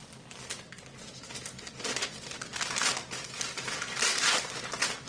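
Brown kraft paper bag rustling and crinkling as it is handled and opened. Quiet at first, then louder crinkles from about one and a half seconds in.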